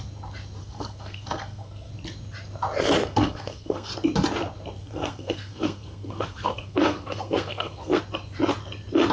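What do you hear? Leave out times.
Close-up chewing and crunching of a person eating, with irregular wet mouth smacks, and fingers working food on a steel plate.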